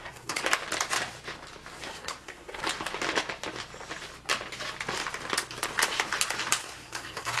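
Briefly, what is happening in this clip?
Plastic bait packaging crinkling and crackling as it is handled, a dense run of small clicks with a few brief pauses.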